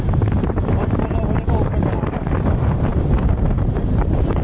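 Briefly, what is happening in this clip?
Wind buffeting the microphone of a motorcycle on the move, over the bike's engine and tyre noise. The noise is steady and even, with no distinct knocks or changes.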